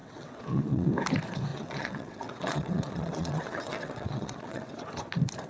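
Cube Analog mountain bike riding over a dirt trail: tyre rumble on the ground, with irregular clicks and rattles from the bike over bumps. The rumble grows louder about half a second in.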